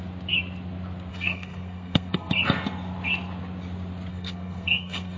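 A bird gives a short high chirp about once a second over a steady low hum. A little past the middle come a few sharp clicks and a brief rustle of gritty potting mix being poured into a clay pot and handled.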